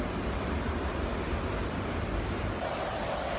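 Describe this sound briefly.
Loud, steady rush of wind and aircraft engine noise heard from the open rear cargo ramp of a military transport aircraft in flight.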